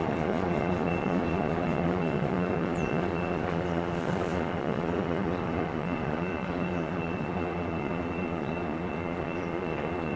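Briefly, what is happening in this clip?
A pair of CN diesel locomotives hauling loaded freight cars, engines running and wheels rolling on the rails, slowly fading as the train moves away. A thin, steady high tone runs through it.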